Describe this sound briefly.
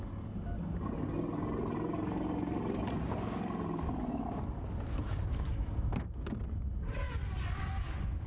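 African elephants of a breeding herd calling loudly in agitation at African wild dogs: several long, wavering trumpet calls in a row.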